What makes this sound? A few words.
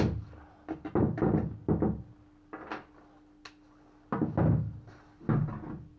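cordless drill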